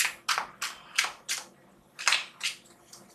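A tarot deck being shuffled by hand: quick papery slaps and riffles of the cards, about three a second, with a short break a little after the middle.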